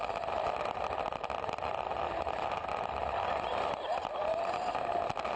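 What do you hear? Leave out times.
RC car's drive motor and gears whining, with the tyres rolling over gritty asphalt, heard from a camera riding on the car. The whine rises and falls a little in pitch.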